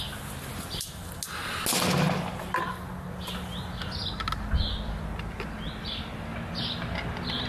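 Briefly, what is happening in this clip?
Oxyhydrogen (HHO) gas from a small electrolysis generator bubbling through a tube into an upturned water-filled bottle.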